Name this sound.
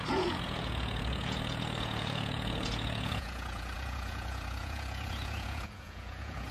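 toy tractor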